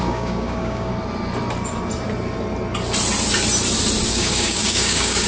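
A low steady hum with a few faint ticks. About two and a half seconds in, a kitchen faucet turns on and runs a steady stream into the sink, with hands being rinsed under it.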